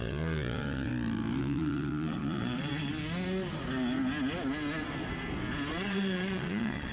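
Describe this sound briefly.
KTM 150 SX motocross bike's two-stroke single-cylinder engine being ridden hard, its pitch rising and falling again and again as the throttle opens and closes.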